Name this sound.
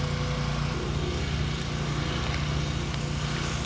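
generator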